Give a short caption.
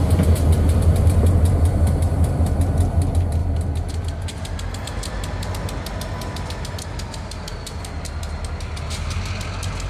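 Norfolk Southern EMD GP38-2 diesel locomotive rumbling past at close range.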